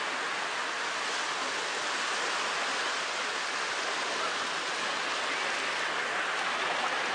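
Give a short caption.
Sea surf washing onto a sandy beach.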